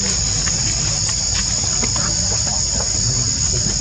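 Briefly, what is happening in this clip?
Steady high-pitched insect chorus, with faint scattered clicks and a low rumble underneath.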